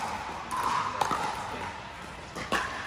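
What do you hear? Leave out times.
Pickleball rally: paddles popping against a plastic ball, about five sharp, irregularly spaced hits. Background voices murmur in a large indoor hall.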